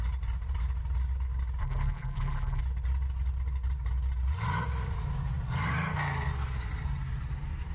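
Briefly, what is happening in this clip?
1970 Dodge Dart Swinger's freshly overhauled engine, fitted with a new intake, idling with a steady deep exhaust rumble at the tailpipe.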